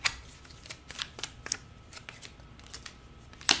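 Tarot cards being handled and drawn from the deck: a scattering of soft card clicks and slides, with a sharper one just before the end as a card is laid on the spread.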